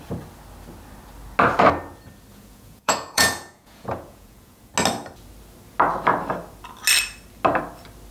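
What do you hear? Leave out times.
Small ceramic bowls clinking and knocking as they are set down on a wooden tray and against each other: a string of sharp, separate clinks, some ringing briefly.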